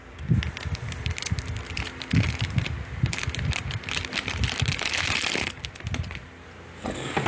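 Trading cards being handled: a string of small clicks and taps, with a denser rustle lasting about a second around four and a half seconds in.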